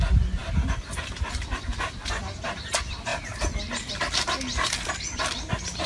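Dog panting hard in quick, uneven breaths while it leaps up at a tree trunk, with a few low thuds in the first second.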